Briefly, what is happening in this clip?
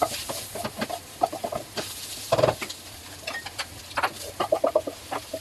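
Onions and egg stir-frying in a nonstick wok: a sizzle.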